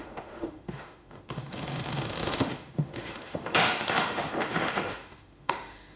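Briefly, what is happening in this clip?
A deck of tarot cards shuffled by hand: several bouts of rustling, clicking card noise.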